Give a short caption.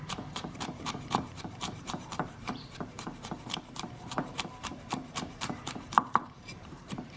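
Cleaver chopping and mincing garlic cloves on a wooden chopping board.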